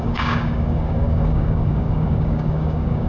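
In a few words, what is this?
baseball bat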